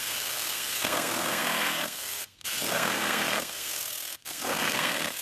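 Tornador air cleaning gun blowing compressed air from a pancake compressor, regulated to 50 PSI. It fires in three rushing blasts with two short breaks between them.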